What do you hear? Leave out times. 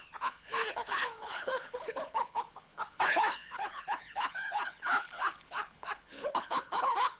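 Two men in a long fit of helpless laughter, one of them drunk, the laughs coming in rapid pulses without a break, on an old 1930s film soundtrack.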